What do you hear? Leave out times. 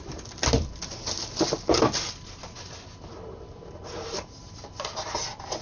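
Hands stripping shrink wrap from a sealed trading-card box and handling the cardboard boxes: crinkling plastic and scraping cardboard.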